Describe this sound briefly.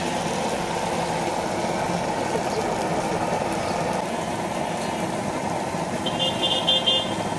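Steady sizzle of batter frying in hot oil in a small iron karahi.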